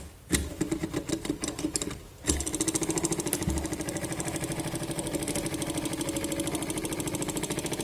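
Homemade laminar-flow Stirling engine being started by hand: a few irregular clicks and knocks at first, then about two seconds in it catches and runs steadily with a fast, even ticking and a steady hum as its flywheel and propeller spin.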